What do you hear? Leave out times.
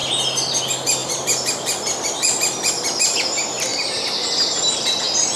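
Great spotted woodpecker nestlings begging from inside the nest hole while an adult feeds them. Their calls come as high, buzzy chattering in repeated bursts of rapid notes.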